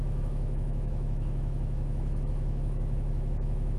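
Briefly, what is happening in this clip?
Double-decker bus's diesel engine idling steadily, heard from inside on the upper deck while the bus waits in traffic.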